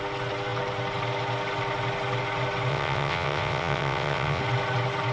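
Electric honey extractor running: its top-mounted motor hums steadily as it spins frames of honeycomb in the stainless steel drum to fling out the honey.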